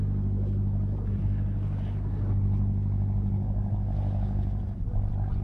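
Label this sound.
boat engine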